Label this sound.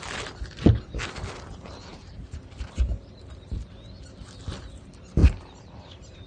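dry grass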